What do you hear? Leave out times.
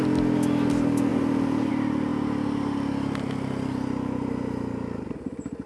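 Supermoto motorcycle engine slowing down.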